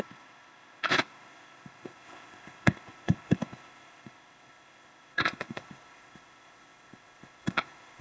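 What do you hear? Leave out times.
Computer keyboard being typed on: irregular single key clicks and short quick runs of keystrokes, with pauses between them.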